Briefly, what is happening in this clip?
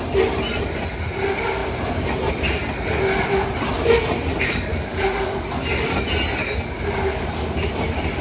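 Steel wheels of a Canadian Pacific grain train's covered hopper cars rolling past on the rails.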